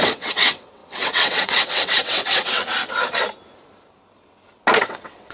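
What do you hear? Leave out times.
Wood being sawn by hand in three bursts of quick back-and-forth strokes.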